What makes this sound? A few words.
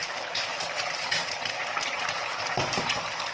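frying eggs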